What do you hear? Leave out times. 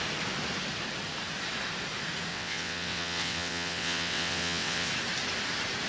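Steady hiss of rain falling, with a few sharper ticks of drops now and then.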